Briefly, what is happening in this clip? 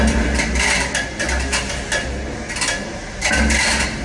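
Hard clinks and knocks as a ribbed insulator and metal fittings are handled on a ladder: a dozen or more sharp, irregular clicks with a little ringing.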